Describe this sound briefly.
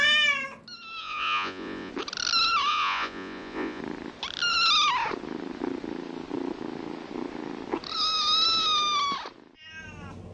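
Domestic cats meowing in a string of short clips. First come meows over a steady hiss.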